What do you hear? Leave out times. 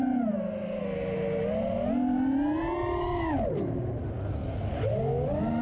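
Armattan Rooster FPV racing quadcopter's four Cobra CP2207 2450KV brushless motors and propellers whining, the pitch rising and falling as the throttle is punched and eased through freestyle moves.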